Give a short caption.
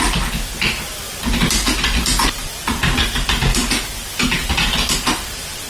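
Typing on a computer keyboard: an irregular run of faint key clicks with short pauses.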